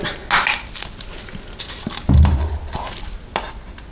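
A plastic squeeze bottle of acrylic paint being opened and squeezed: a sharp click about half a second in as the flip-top cap is worked, then faint crackling handling and a dull low thump about two seconds in as paint is squeezed out.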